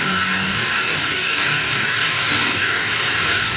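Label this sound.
background hiss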